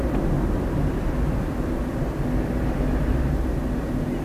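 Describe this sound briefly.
Steady engine and road noise heard inside the cabin of a moving car: a low rumble with a faint engine hum.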